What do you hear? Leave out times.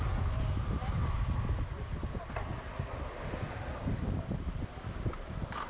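Wind buffeting the microphone of a camera on a moving bicycle in city traffic, with car and bus engines passing close by.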